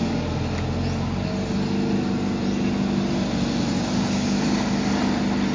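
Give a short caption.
Diesel engine of a barge-mounted Kato HD450 long-reach excavator running steadily under load as it works the boom and bucket.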